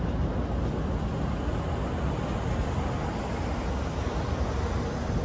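Freight train rolling past: boxcars and covered hoppers giving a steady low rumble of steel wheels on rail.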